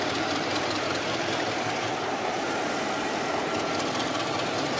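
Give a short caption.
Heritage diesel locomotive running with a train, a steady dense engine-and-rail sound.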